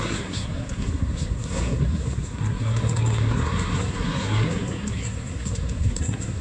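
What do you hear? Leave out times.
Tractor engine running at a distance.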